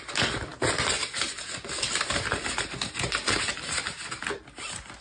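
Crinkling rustle of Canadian polymer banknotes and a cash envelope being handled as a $50 is tucked into the envelope, with many small irregular clicks.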